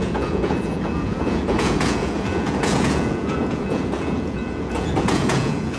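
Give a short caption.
A freight train of empty wind-turbine flatcars rolling past at close range.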